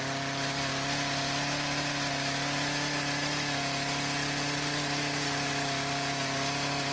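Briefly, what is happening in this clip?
A hatchet chopping out a joist notch in a cedar log: irregular sharp knocks in clusters.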